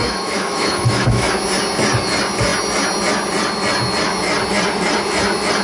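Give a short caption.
A steady whirring hum.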